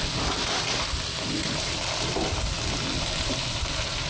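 A cream sauce with Brussels sprouts and bacon simmering in a nonstick skillet, a steady sizzling hiss. A few light clicks and scrapes come in the first two seconds.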